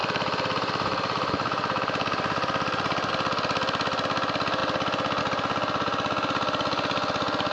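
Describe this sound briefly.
VST power tiller's single-cylinder diesel engine running steadily under load as it ploughs.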